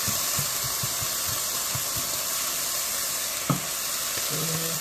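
Diced onion and yellow bell pepper sizzling in a stainless steel frying pan, with a silicone spatula knocking and scraping against the pan as it stirs, and one sharper tap about three and a half seconds in.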